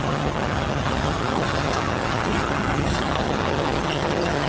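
Austin Champ 4x4 driving over rough ground, its engine running steadily under heavy wind noise on the microphone in the open cab.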